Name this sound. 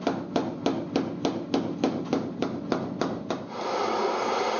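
body hammer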